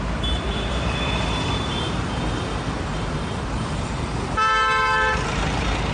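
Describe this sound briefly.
Road traffic running steadily.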